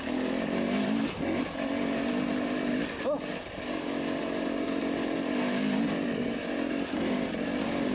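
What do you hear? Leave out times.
Husqvarna TE300i two-stroke enduro motorcycle engine revving up and down under constantly changing throttle.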